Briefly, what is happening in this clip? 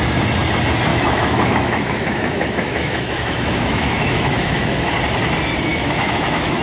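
Long freight train rolling past at trackside, a steady rumble with wheels clattering over the rail joints.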